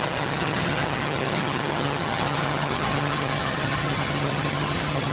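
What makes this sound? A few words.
ambient noise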